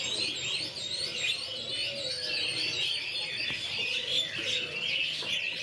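Several caged domestic canaries singing at once: a dense, unbroken chorus of fast high trills and warbles.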